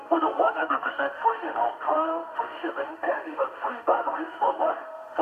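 Broadcast speech from an AM station, played through the loudspeaker of an Atwater Kent Model 9 breadboard TRF receiver. The voice sounds thin and narrow, with no bass, and talks continuously.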